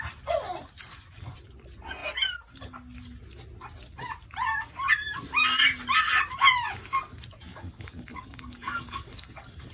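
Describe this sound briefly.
Four-week-old French bulldog puppies whimpering and squealing: many short, high-pitched cries that come and go in overlapping bursts, with quieter gaps between.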